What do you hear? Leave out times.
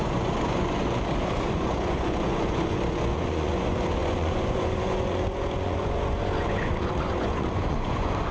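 Racing kart engine heard onboard at full race pace, its pitch climbing as it accelerates and falling away as it slows for corners, several times over, over a steady rushing noise.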